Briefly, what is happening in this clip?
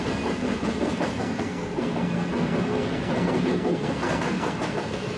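Freight train's cars rolling past at speed, a continuous rumble with the wheels clacking over rail joints.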